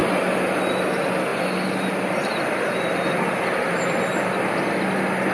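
Iyonada Monogatari diesel railcars running along the line at a distance: a steady running noise with a low, even hum.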